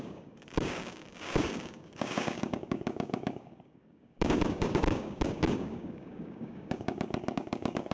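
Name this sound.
fireworks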